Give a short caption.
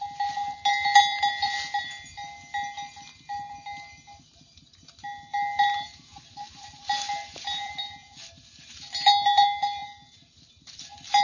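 Small metal bell on a goat's collar ringing in on-and-off stretches as the goat tugs at branches and browses leaves, with rustling of leaves and twigs.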